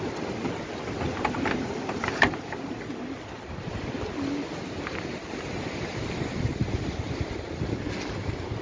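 Strong sandstorm wind buffeting the microphone and rushing past the wooden loft, a steady low rush, with a few short clicks about one and a half seconds in and again near the end.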